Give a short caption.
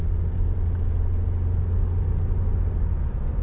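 Car engine and road rumble heard from inside a moving car.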